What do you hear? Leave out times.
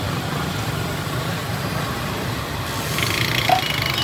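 Steady low mechanical rumble, with light taps and clinks of buns and utensils being handled on a steel griddle.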